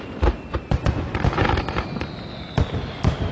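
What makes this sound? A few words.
fireworks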